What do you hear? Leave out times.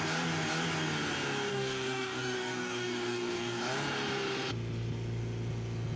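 Yugo's four-cylinder engine revved while parked: it is held at steady raised revs.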